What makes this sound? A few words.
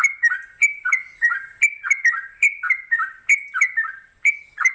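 bulbul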